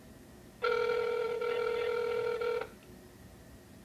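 Telephone ringback tone heard through a smartphone's speaker: one steady ring about two seconds long, starting about a second in and cutting off sharply. It is the sign that the dialled line is ringing and has not yet been answered.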